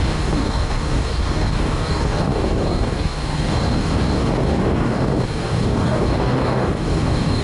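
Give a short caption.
Onboard sound of a small remote-controlled aircraft in flight: its motor and propeller running steadily under wind noise on the microphone.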